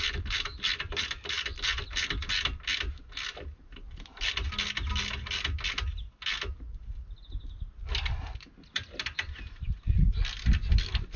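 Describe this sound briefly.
Hand ratchet clicking in quick, even runs as a bolt on a car's front strut is tightened.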